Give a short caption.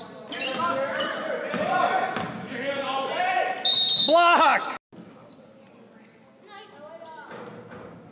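Indoor basketball gym during play: voices of players and spectators echoing in the hall, with a basketball bouncing on the hardwood court.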